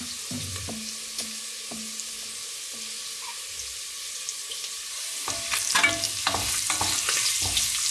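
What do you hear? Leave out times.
Diced potatoes and bacon sizzling in lard in a stainless steel pot, with the knocks and scrapes of a wooden spoon stirring them.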